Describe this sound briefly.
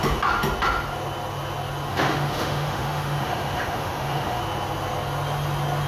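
Stand mixer's motor running a meat-grinder attachment with a steady hum, mincing onion through to flush the last of the abalone out of the grinder.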